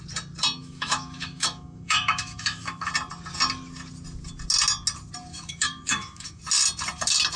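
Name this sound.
hand tools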